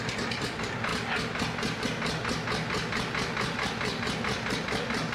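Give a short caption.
Armstrong Siddeley Cheetah IX seven-cylinder radial aircraft engine running steadily, driving its propeller, with a rapid, even beat of firing pulses.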